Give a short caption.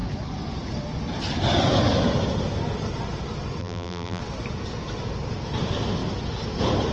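Outdoor riverside background noise: a steady low rumble with indistinct voices.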